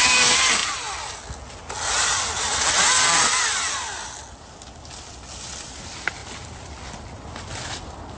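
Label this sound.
chainsaw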